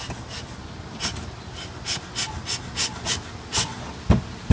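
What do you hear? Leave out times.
A beekeeper's bellows smoker being pumped to get its fuel smoking.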